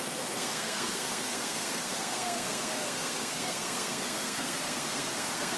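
Steady rush of a waterfall and the shallow, rocky stream below it, a constant even roar of water.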